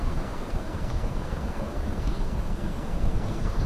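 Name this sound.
bird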